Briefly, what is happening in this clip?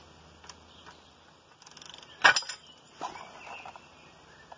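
Metal clicking and clinking of a lever-operated tree jack being worked to roll a big log, a quick irregular run of sharp clicks from its mechanism.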